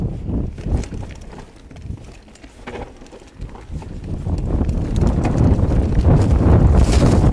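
Focus SAM enduro mountain bike rattling and knocking as it rides over rough dirt singletrack, tyres and chassis rumbling, with the rumble growing loud in the second half as the trail gets rougher.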